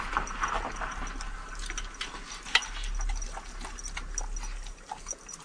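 A dog eating meat and tripe bites from a bowl: irregular small crunches and clicks of teeth against the food and bowl, with one louder click about two and a half seconds in. The sound cuts off suddenly near the end.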